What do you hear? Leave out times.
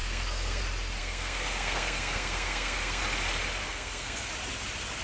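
A vehicle engine running steadily with a low rumble under general street noise.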